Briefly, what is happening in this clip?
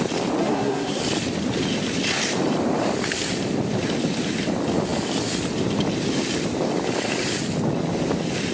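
Skis hissing and scraping over packed snow, with wind rushing over the microphone of the skier filming. The noise comes in surges as the skis bite through the turns.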